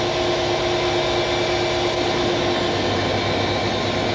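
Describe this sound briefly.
Diesel locomotive idling steadily, a constant engine hum with two held tones.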